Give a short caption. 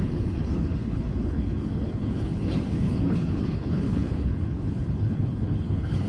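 Double-stack intermodal well cars rolling past close by: a steady low rumble of steel wheels on the rails, with a few faint clicks.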